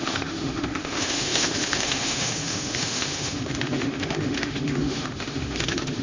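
Mute swans and cygnets feeding at the water's edge: many small, irregular splashes, slurps and clicks as their bills dabble in the water, over a steady background hiss.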